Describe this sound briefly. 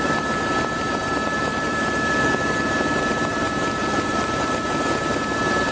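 Helicopter in flight heard from on board: steady engine and rotor noise with wind rush.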